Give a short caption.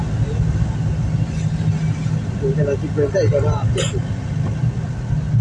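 Steady low drone of a van's engine and road noise heard from inside the cabin while driving.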